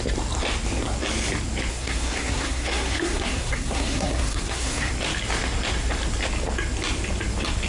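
Close-up chewing of a bite of fish taco in a soft flour tortilla with cabbage slaw: many small, irregular wet mouth clicks and light crunches.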